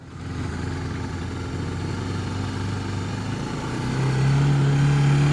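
Honda ATV engine running, then rising in pitch and getting louder about four seconds in as the quad speeds up across the sand.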